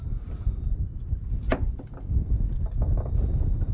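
Wind buffeting the microphone, a steady low rumble that rises and falls. A few light knocks and a sharp click, the clearest about halfway through, come as a fish is worked out of a landing net.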